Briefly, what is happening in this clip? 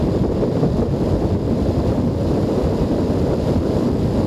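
Steady wind rush over a helmet-mounted camera's microphone on a moving motorcycle, a continuous low noise with no breaks.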